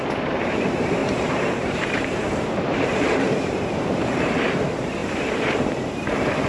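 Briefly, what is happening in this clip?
Wind rushing over a helmet-camera microphone during a fast mountain-bike descent on a dirt trail, with steady tyre noise and frequent short rattles and knocks from bumps in the trail.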